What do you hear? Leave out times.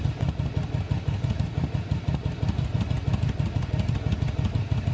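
Yamaha Drag Star XVS 1100 air-cooled V-twin idling steadily through its staggered twin chrome exhaust pipes, a low, even, pulsing beat with no revving.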